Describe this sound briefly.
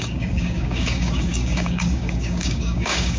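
Scissors snipping through a painter's-tape template in short, separate cuts, with light crinkling of the tape.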